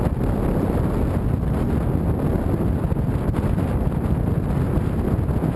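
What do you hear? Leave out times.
Steady wind rush buffeting the microphone of a camera riding on a moving motorcycle, with the motorcycle's running and road noise mixed underneath.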